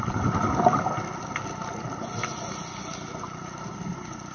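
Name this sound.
scuba bubbles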